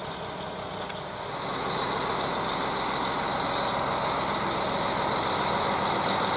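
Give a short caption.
KiHa 40 diesel railcars pulling away from a station, their diesel engine running louder as they accelerate past.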